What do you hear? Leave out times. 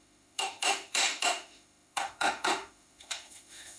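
Yigong YG258-E toy remote-control dump truck handled by hand, its dump bed and parts clicking and clattering in short bursts of a few sharp ticks with quiet gaps between.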